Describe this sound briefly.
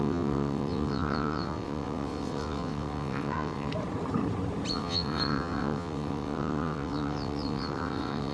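European goldfinches calling.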